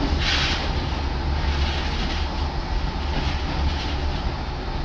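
Yōrō Railway passenger train running between stations, heard from inside the car: a steady low rumble with a short rush of noise about half a second in.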